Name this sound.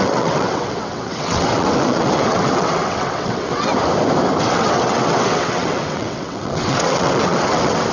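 waves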